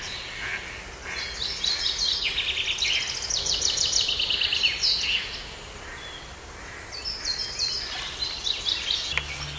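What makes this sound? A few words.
duck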